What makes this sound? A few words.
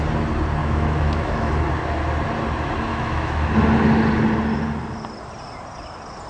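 engine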